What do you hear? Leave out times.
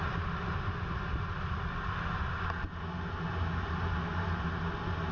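Steady rumble of jet engines and rushing air heard inside the cockpit of a two-seat RAF Eurofighter Typhoon in low-level flight.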